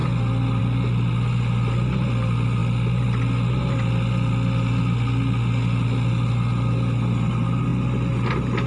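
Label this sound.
excavator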